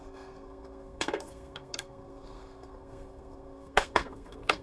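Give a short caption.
Scattered light clicks and knocks of a wooden strike block plane's parts being handled on a workbench: the steel iron and wooden wedge set into and tapped against the plane body, some in quick clusters. A steady low hum runs underneath.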